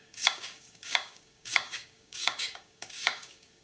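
Kitchen knife slicing a plantain into rounds on a plastic cutting board: about six evenly spaced cuts, each a short knock of the blade on the board.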